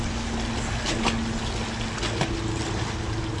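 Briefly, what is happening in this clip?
Magnet-fishing rope being hauled up hand over hand over a wooden walkway rail, with short knocks and clicks, over a steady low drone with a couple of held tones.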